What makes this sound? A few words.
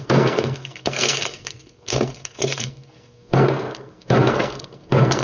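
hammer on phone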